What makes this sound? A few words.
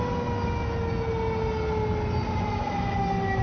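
siren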